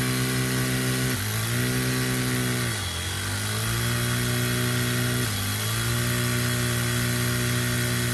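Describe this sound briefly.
Lego single-cylinder vacuum engine running fast with a buzzing note, its speed sagging and recovering several times as the transmission's gears are shifted.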